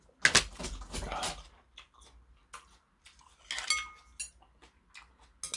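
Porcelain bowl set down on a metal tray with a loud clunk about half a second in, followed by scattered clicks of metal chopsticks against the bowl, with one clink ringing briefly about four seconds in.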